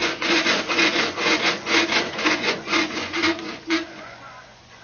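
Doorway baby jumper creaking and rubbing rhythmically with each bounce, about two strokes a second; it stops about three and a half seconds in.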